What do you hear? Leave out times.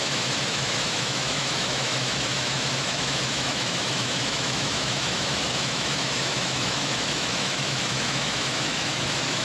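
Heavy rain falling steadily, a dense, even hiss that does not let up.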